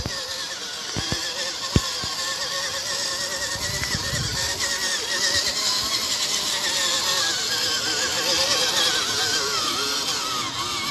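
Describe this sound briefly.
Homemade PVC radio-controlled dump truck, loaded with soil, driving over dirt: its motor and gearbox whine continuously with a wavering pitch. A few clicks come early.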